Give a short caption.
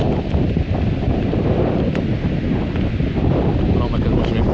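Strong wind buffeting the microphone of a camera riding on a moving kite buggy: a dense, low rumble that swells and dips throughout.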